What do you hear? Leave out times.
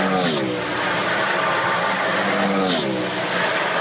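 NASCAR Sprint Cup stock cars' V8 engines at racing speed.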